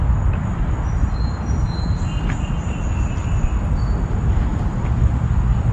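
Steady high-pitched drone of insects, with a few short high chirps about one to three seconds in, over a steady low rumble.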